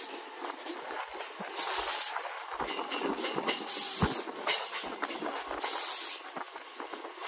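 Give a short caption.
Mumbai suburban local electric train running, heard from its open doorway.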